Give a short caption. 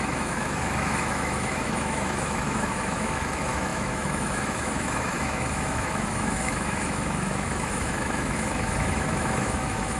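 Air ambulance helicopter running steadily on the ground before takeoff: an even rush of turbine and rotor noise with a constant high whine.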